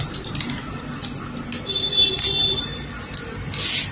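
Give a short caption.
Plastic piping bag crinkling and rustling in the hands as it is squeezed to pipe icing through a 2D nozzle, with scattered soft clicks.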